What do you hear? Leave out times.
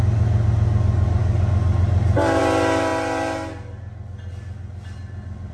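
Norfolk Southern freight's diesel locomotives pulling away after a stop, a steady low engine rumble.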